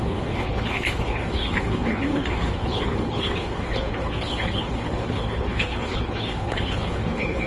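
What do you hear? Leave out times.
Cats chewing raw chicken, making small wet clicks, with the short chirps of small birds throughout and a steady low hum.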